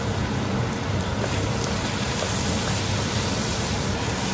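Diced ash gourd and onions frying in a pan, a steady sizzle over a low hum.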